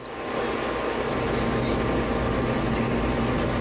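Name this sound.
water tap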